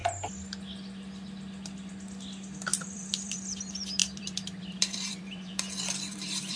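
A metal spoon clinks and scrapes in a wire-mesh sieve and against the rim of a saucepan while flour slurry is pushed through into coconut-milk sauce, with scattered sharp clicks in the middle stretch. A steady low hum sets in about half a second in.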